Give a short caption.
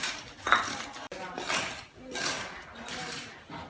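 Bricklaying sounds: a trowel scraping mortar and knocks as bricks are tapped into a mortar bed.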